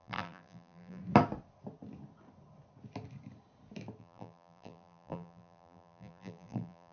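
Irregular sharp clicks and knocks of plastic K'nex pieces as a hand presses on the model's frame and adjusts a wheel on a wooden table, the loudest knock about one and a half seconds in.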